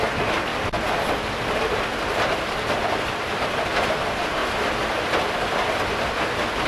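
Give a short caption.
A steady, even hiss of background noise, with faint sounds of a child eating noodles with chopsticks.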